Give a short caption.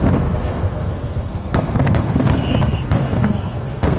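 Aerial fireworks shells bursting in quick succession: deep booms overlapping with sharp cracks and crackling.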